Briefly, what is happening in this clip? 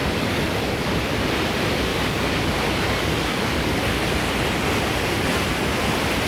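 Fast mountain river running over rocks in white-water rapids: a steady, loud rush of water.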